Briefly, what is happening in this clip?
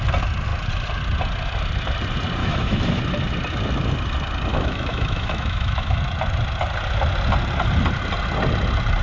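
Farm tractor's diesel engine running, with a strong low hum, heard across three edited shots that each break off with a brief dropout.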